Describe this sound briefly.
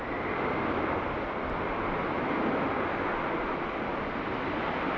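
Boeing 767's twin jet engines running at high power as the airliner rolls along the runway.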